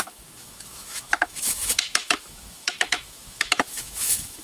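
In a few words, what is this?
wooden slats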